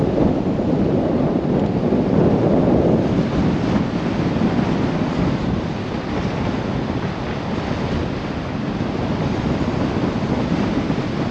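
Steady rushing road and wind noise from a car driving along, with no engine note standing out. It eases slightly about halfway through.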